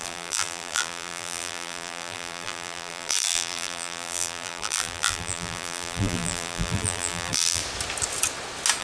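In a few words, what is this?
BB pistol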